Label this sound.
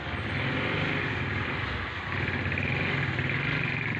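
engine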